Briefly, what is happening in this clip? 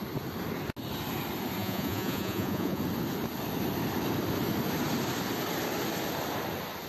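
Ocean surf breaking and washing up over sand, swelling and ebbing as each wave comes in, with wind buffeting the microphone.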